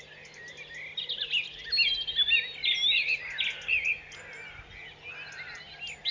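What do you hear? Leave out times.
Songbirds singing and chirping, several at once, with quick runs of repeated notes. A faint steady low hum lies underneath.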